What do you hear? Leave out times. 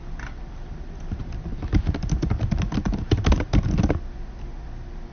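Computer keyboard being typed on in quick bursts of keystrokes separated by short pauses.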